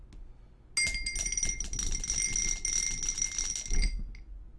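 Several dice shaken and rattling against the inside of a pint glass for about three seconds, the glass ringing with each hit, ending with a knock about four seconds in.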